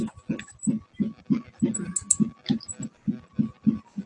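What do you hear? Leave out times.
Computer keyboard being typed on.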